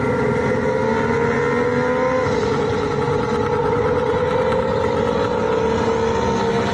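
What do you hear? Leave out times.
Suzuki two-stroke pickup engines running hard in a road race, a loud continuous buzzing engine note.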